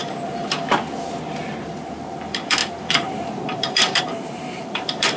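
Scattered light metal clicks and clinks at irregular intervals as a Ridgid 00-R hand pipe threader's die head is handled and fitted onto the oiled end of a black iron pipe, before the thread cutting begins.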